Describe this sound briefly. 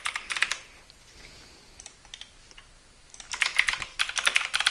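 Typing on a computer keyboard.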